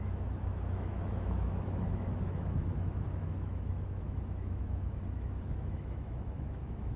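Steady road and traffic noise with a heavy low rumble, unbroken and without distinct events.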